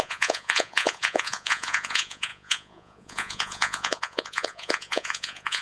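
A small audience clapping, the separate claps coming several a second, with a brief lull about three seconds in before the clapping picks up again.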